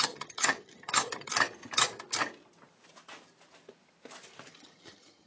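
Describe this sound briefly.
Hydraulic bottle jack being pumped up under a car's fuel tank.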